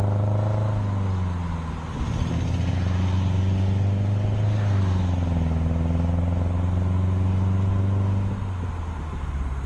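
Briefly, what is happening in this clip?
Exhaust of a Subaru Crosstrek's flat-four engine through a Nameless Performance 5-inch muffler, heard while driving. The drone rises as the car accelerates, holds while cruising, and falls away when the throttle eases, several times over.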